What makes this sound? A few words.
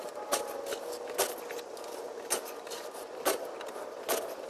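gravel soil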